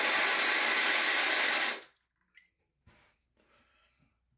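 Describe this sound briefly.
Toilet bidet attachment spraying water from its nozzle on the rear-wash setting, the jet hitting plastic wrap stretched over the bowl.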